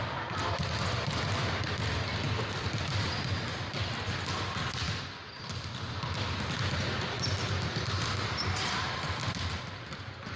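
Several basketballs being dribbled on a hardwood gym floor at once, a dense, uneven patter of thuds, thinning briefly about halfway through.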